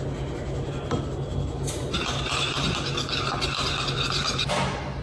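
Metal spoon stirring tahini dressing in a small glass bowl, a run of quick scrapes and clinks against the glass from about two seconds in until near the end.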